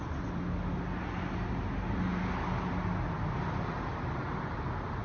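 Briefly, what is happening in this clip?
Road traffic: a car passing.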